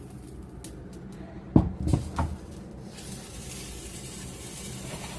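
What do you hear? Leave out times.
Hot coconut milk being poured from a pot into a rice cooker's inner bowl of washed rice, with a utensil stirring and clinking against the metal. Scattered knocks throughout.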